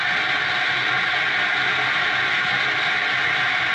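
Studio audience applauding, a steady dense rush of clapping without breaks.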